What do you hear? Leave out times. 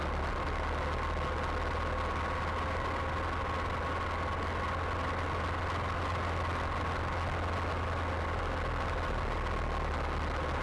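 Go-kart engine running at a steady, near-constant pitch with a low rumble.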